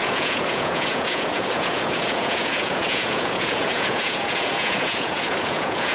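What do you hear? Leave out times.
A moving train running along the track: a steady loud rush and rumble of wheels on rails, with faint wheel clicks.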